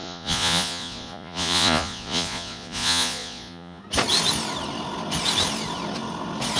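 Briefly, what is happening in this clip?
Woodworking machinery in a cabinet shop: a series of short mechanical bursts with a couple of sharp clicks.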